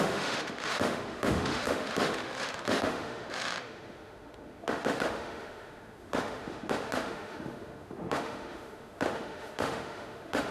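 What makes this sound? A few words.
fireworks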